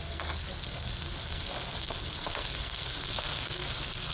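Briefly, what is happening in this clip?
Capcay of green vegetables, sausage slices and meatballs sizzling as it is stir-fried in a grill pan, with the spatula scraping and clicking against the pan.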